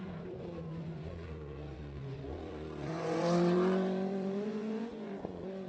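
Simca 1000 Rallye 2 race car's rear-mounted four-cylinder engine pulling hard uphill. It grows loud as the car passes close by about three seconds in, its note rising as it accelerates, then falls away as it heads off up the road.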